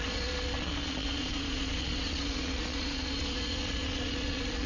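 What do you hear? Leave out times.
Construction machinery at a concrete pour running steadily: a constant motor hum with a noisy whir over it, starting abruptly just before and holding even throughout.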